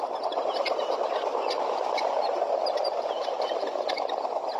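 A flock of guineafowl chattering together in a dense, rapid, rattling churr, with short chirps from smaller birds scattered over it.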